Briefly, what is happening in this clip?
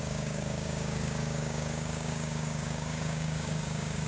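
Ride-on concrete power trowel with twin bladed rotors, its engine running steadily as it smooths fresh concrete.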